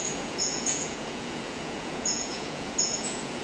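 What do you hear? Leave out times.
E233-series electric train pulling out and rolling past at low speed: a steady rumble of the cars going by.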